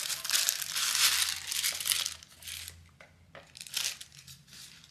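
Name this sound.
wrapping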